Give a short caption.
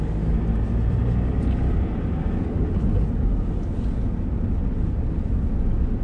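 Steady low rumble of a car driving at moderate speed through city streets, heard from inside the cabin: engine and tyre noise.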